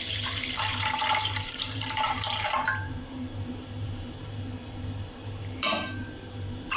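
Milk pouring from a glass jug into a metal karahi, a steady splashing stream that stops about three seconds in, with further brief splashes near the end.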